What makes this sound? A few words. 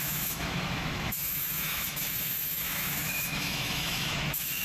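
spray gun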